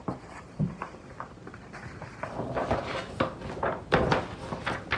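Paper pages of a picture book being handled and flipped: a scatter of soft rustles and light taps, getting busier about halfway through.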